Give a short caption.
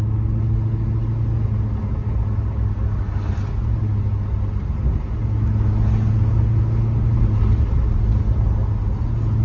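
Maserati GranTurismo's V8 engine pulling under light throttle.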